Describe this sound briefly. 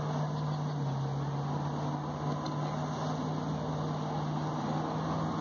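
Boat engine running steadily at speed, under the rush of the churning wake and spray behind the stern.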